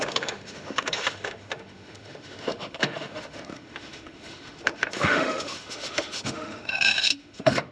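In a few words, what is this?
handbrake cable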